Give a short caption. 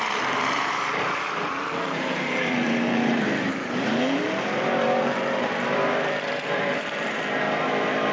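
Mud truck engine running hard at high revs.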